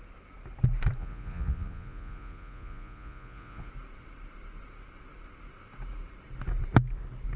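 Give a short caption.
Handling noise from a body-worn camera as it swings and tilts: knocks and rubbing several times.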